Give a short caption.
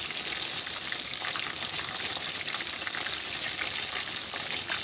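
Panko-breaded pieces deep-frying in a pan of hot oil: a steady, dense sizzle of bubbling oil with fine crackling throughout.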